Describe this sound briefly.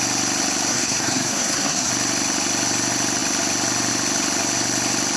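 Rebuilt Quincy 210 air compressor pump running steadily under load, pumping back up toward its unloading pressure.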